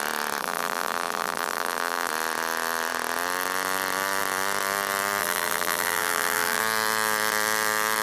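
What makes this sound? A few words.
model engine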